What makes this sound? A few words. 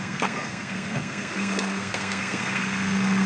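diesel engine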